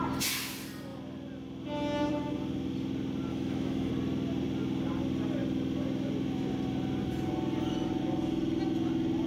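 Electric multiple-unit local train at a platform, its equipment humming steadily, with a short loud hiss of released air about half a second in, typical of the brakes letting off. A brief high tone sounds about one and a half seconds in, and the train starts to pull away.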